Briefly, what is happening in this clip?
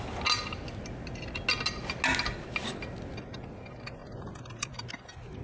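Light metallic clinks and ticks of a metal mounting bracket and its bolts being handled and fitted under a motorcycle.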